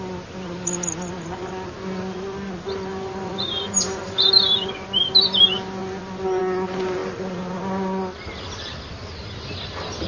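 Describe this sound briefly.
Flying insects buzzing in a steady, slightly wavering drone.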